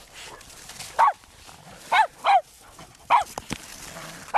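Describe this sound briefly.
A dog barking: about seven short, sharp barks in small clusters.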